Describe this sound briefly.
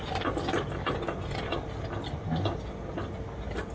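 Scattered light clicks and taps.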